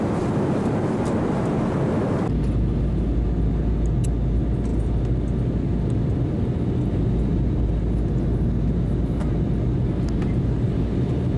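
Steady in-flight cabin noise of a jet airliner: the even rush of air and engine. About two seconds in it changes abruptly to a deeper rumble with a faint steady hum, as heard beside the window.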